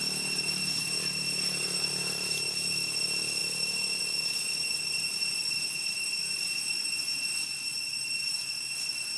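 Steady, shrill insect drone holding one high tone throughout, with a low engine hum beneath it that fades out about halfway.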